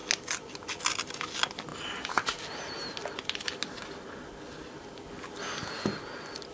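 Masking tape being cut and peeled off a pocket knife's handle, faint crinkling and crackling with many small scattered clicks.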